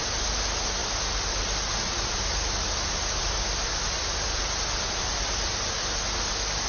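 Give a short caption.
Television static from a blank channel: a steady, unchanging hiss, brightest in the high treble, over a low rumble.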